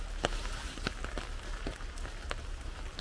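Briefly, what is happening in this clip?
Rain falling on an umbrella held overhead: irregular taps of single drops, some much louder than the rest.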